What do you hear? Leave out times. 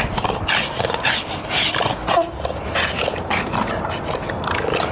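A German Shepherd and a Boston Terrier play-fighting and tugging over a toy ball: dog growls and grunts mixed with many short, irregular scuffles and knocks.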